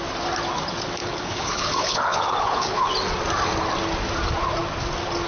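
Garden ambience of small birds chirping, with raspberry canes' leaves rustling about two seconds in as the berries are picked by hand.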